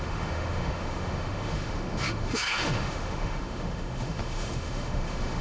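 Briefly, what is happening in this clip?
Hurricane wind and rain buffeting a vehicle, heard from inside the cabin over a steady low engine rumble.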